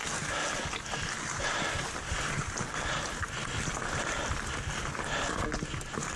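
Mountain bike riding over a rocky dirt singletrack: steady tyre rumble with frequent small knocks and rattles as the bike runs over stones and roots. Wind buffets the microphone.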